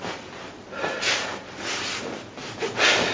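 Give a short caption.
A man making qigong mouth and breath sounds.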